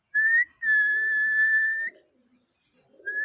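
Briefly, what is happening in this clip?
Alexandrine parakeet whistling: a few short whistles.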